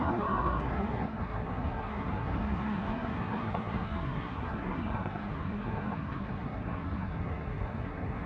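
Jet airliner engines at idle as a Boeing 757 taxis: a steady, low-heavy noise, with a faint high whine coming in and falling slightly in the second half. A brief stepped tone at the start stops about half a second in.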